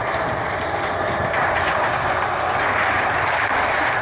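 Crawler bulldozer working: engine running with a clanking, rattling clatter from its tracks and blade, growing louder from about one and a half seconds in.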